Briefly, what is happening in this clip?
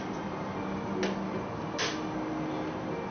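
Tennis racket string being woven and pulled through the strings on a stringing machine.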